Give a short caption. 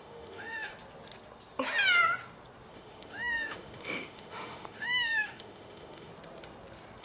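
Young kitten mewing.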